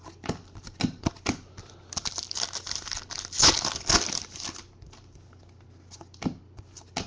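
A few light card clicks, then a 2012 Gridiron football card pack's foil wrapper torn open and crinkled for about two and a half seconds, loudest near the middle, followed by a few more clicks of cards being handled.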